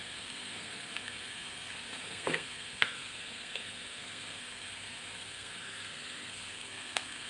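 Sliced onions sizzling steadily in coconut oil in a frying pan, freshly salted, with a few sharp clicks scattered through.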